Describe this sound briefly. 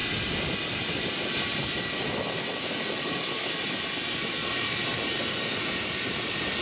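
Air hissing steadily through a hose into a large 13.6-26 tractor inner tube as it inflates, with faint tones drifting slowly lower in pitch.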